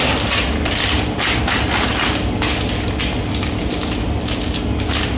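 Thin plastic shopping bag crinkling and rustling under the hands as the marinated chicken inside it is pressed flat on a countertop, in irregular bursts that thin out over the last few seconds.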